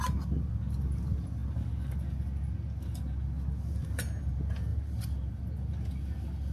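Light clinks and scrapes of a rice paddle working cooked rice in a pot and knocking against stainless steel cups, a handful of short clinks spread through, over a steady low rumble.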